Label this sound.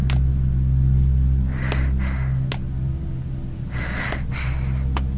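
breathing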